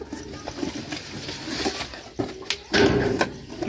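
Rustling, scraping and scattered clicks from a ventilated cardboard chicken carrier being handled and opened on the ground, with a louder scuffle about three seconds in.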